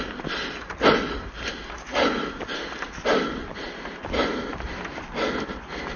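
A runner breathing hard: a rhythmic, breathy exhalation about once a second, fading near the end.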